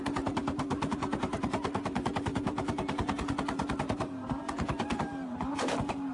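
Toyota Supra's exhaust crackling on anti-lag: a rapid, even string of bangs, about ten a second, over the engine held at steady revs. About four seconds in the bangs thin out to a few louder single pops as the revs rise and fall.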